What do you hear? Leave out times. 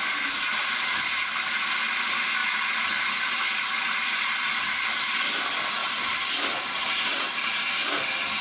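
BR Standard Class 8P 71000 Duke of Gloucester, a three-cylinder steam locomotive, working past and away: a loud, steady hiss of steam from its open cylinder drain cocks over the chuff of its exhaust.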